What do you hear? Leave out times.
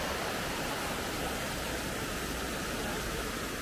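Shallow rocky stream rushing and splashing over boulders and small rapids, a steady flow of water noise.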